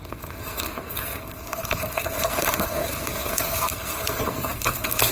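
Footsteps through brush: a person walking off, with leaves rustling and twigs snapping sharply underfoot a few times, starting about one and a half seconds in.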